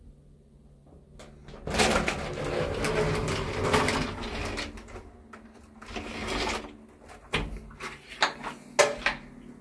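Folding accordion door of a KTX train toilet cubicle being pulled open: about three seconds of sliding and rattling panels, a shorter slide, then several sharp clicks and knocks as the panels fold and settle. A steady low hum runs underneath.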